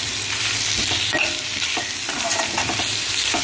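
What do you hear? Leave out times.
Cut drumstick (moringa) pods frying in a metal kadai with spice powders, a steady sizzle under the scrape and clack of a metal spatula against the pan as they are stirred.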